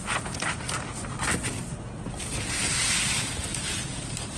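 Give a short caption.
Paper instruction sheet of a plastic model kit rustling as it is handled and its pages are turned and unfolded, in about four separate bursts of crinkling.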